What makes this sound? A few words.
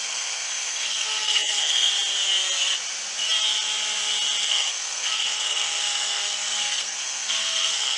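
angle grinder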